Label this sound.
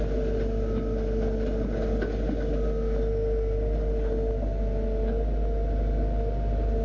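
excavator engine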